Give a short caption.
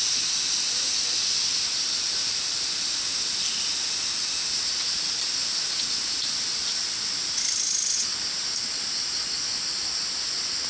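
Rainforest insect chorus.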